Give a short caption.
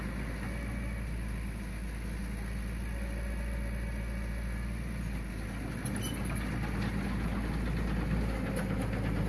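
Heavy earthmoving machinery's diesel engine running steadily with a deep hum, the note wavering slightly, and faint scattered clicks and clanks over it.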